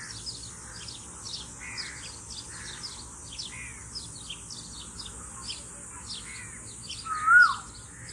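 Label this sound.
koel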